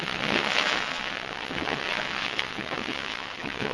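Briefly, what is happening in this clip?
Wind buffeting the microphone in gusts, with water splashing and sloshing around a small boat on the open sea.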